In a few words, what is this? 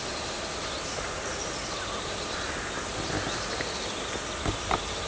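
outdoor ambience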